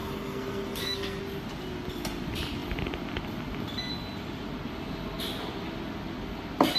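Metal cooking utensils clinking and scraping against a pan and dishes over a steady background hum, with one louder metallic clank about six and a half seconds in.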